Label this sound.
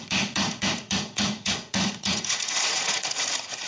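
meat mallet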